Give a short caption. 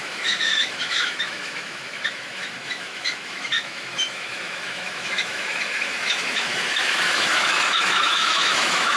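Model trains running on sectional track: a steady whirr and squeal of small metal wheels and a locomotive's electric motor as a long train of vans and hopper wagons passes.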